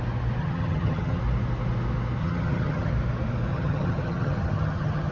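Steady low hum with an even background hiss, a constant machine or fan drone with no changes.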